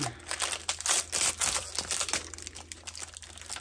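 Crinkling plastic and sticky tape being pulled off by hand, with irregular crackles and small rips, as a toy car and its remote controller that were taped together are separated.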